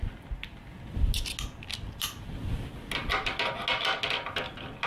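Light metallic clicks and scrapes from a nut driver being seated on and turning a small nut on a hard disk's head assembly. The sharpest click comes about two seconds in, and a close run of clicks follows a second later.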